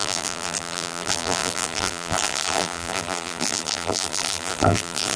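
Foil wrapper of a hockey card pack being handled and torn open: irregular short crackles and rustles, with one louder thump about four and a half seconds in.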